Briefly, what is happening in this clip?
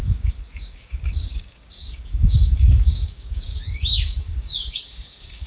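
Birds chirping and calling in quick short notes.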